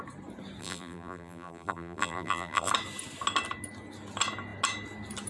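Steel wheel-bearing puller parts clinking and tapping as they are fitted over the wheel hub and a nut is spun down the threaded rod, with a brief metallic ring about one and a half seconds in and again near the end, over a low steady hum.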